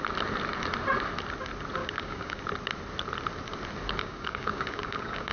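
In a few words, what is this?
rain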